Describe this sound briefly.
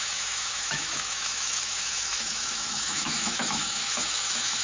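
Marinated prawns and squid sizzling in a hot stainless-steel pan.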